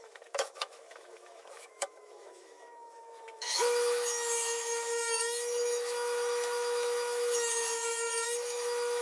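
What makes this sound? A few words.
table saw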